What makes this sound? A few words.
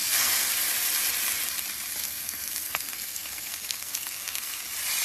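sizzling steak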